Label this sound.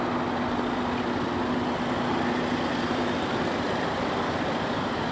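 cars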